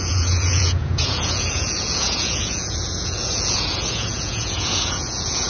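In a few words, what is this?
spray paint can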